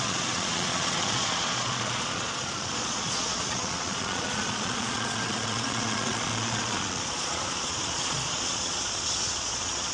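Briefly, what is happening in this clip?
Caterpillar 966F wheel loader's diesel engine working under load, its revs rising and falling in stretches as the loader digs into crushed stone and lifts its bucket.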